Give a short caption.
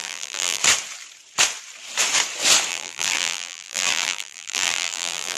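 Dry leaf litter and twigs crackling and rustling close by in irregular swells, with many sharp snaps and clicks.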